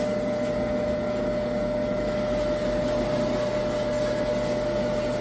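Electric food grinder with a steel hopper running steadily: a constant motor hum with a thin, steady whine, unchanging throughout.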